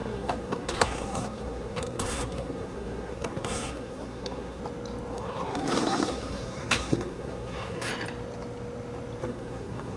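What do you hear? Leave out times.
Close-up eating sounds: slurping and chewing spoonfuls of eel soup, with a metal spoon clinking against a stainless steel bowl and the light clicks of metal chopsticks on side dishes. A faint steady hum runs underneath.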